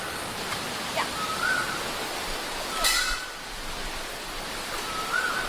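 Steady loud rush of water, like surf or a waterfall. A short chirping tone recurs every second or two, and a brief hiss comes about three seconds in.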